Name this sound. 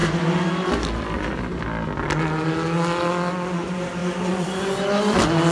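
rally car engine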